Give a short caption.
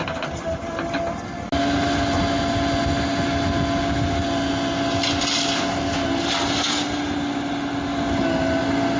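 JCB 3DX backhoe loader's diesel engine running steadily under load while the bucket digs, with scattered clanks and knocks from the bucket and stones dropping into the steel tipper body as loads of murum are dumped.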